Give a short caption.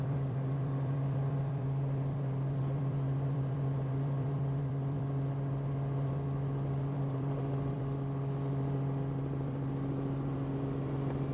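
Robinson R44 II helicopter's six-cylinder Lycoming engine and rotors running, heard inside the cabin as a steady drone with a strong low hum.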